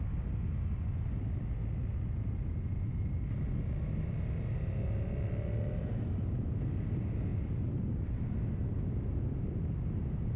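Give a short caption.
Steady wind and road noise from a moving vehicle.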